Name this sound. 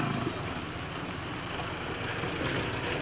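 motorcycle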